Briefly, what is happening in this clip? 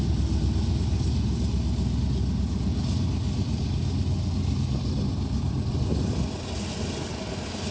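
Union Pacific freight train passing.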